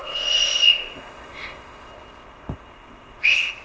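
Audience members whistling: a steady high whistle held for under a second at the start, then a second short whistle near the end.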